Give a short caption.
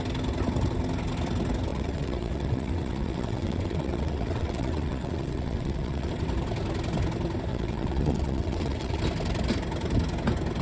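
Class 37 diesel locomotive's English Electric V12 engine running steadily as it hauls the train, with the rumble of the moving train, heard from an open window of the coach behind it.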